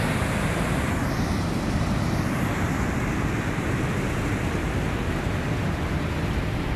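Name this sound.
dam spillway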